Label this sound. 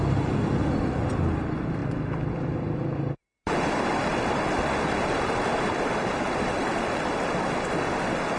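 river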